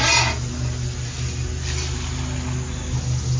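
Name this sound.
spatula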